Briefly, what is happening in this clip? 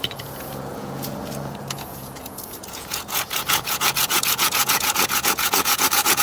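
A large knife blade scraping and shaving bark off a green forked stick, in runs of rapid, rhythmic strokes with short pauses between them.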